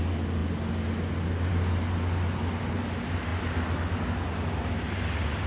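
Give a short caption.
Jet engine rumble of a Boeing 777-300ER's two GE90 turbofans on final approach, a steady low roar that grows louder as the airliner comes nearer.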